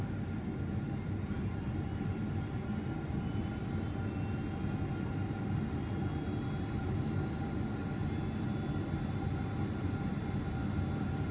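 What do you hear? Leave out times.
Steady cabin noise inside a Boeing 767-400ER on approach: a dense jet-engine and airflow rumble, with a few steady whining tones above it.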